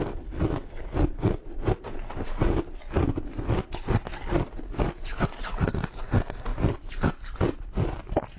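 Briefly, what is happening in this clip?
Crushed ice, some of it coated in matcha powder, crunched and chewed between the teeth close to a clip-on microphone: a dense, unbroken run of crisp crunches.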